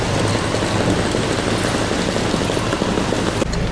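Heavy rain falling and spattering, a dense patter of many small drops. Near the end the sound changes abruptly to a lighter rain with a low hum beneath it.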